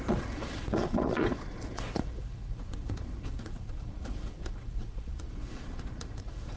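Oracle cards being dealt onto a desk: a cluster of sharp taps and slaps of card on the tabletop about a second in, then faint ticks and soft sliding as more cards are laid down.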